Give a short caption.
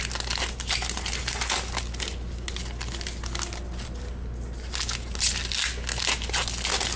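Foil trading-card pack wrappers being torn open and crinkled by hand while cards are handled, in irregular bursts of crackly rustling. A steady low hum runs underneath.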